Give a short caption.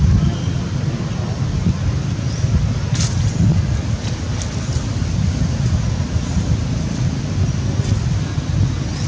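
Steady low outdoor rumble.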